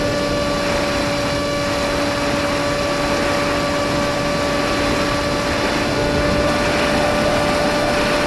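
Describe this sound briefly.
A radio-controlled plane's motor and propeller drone at a nearly constant pitch, picked up by the plane's own onboard camera, with air rushing over the microphone that swells at times.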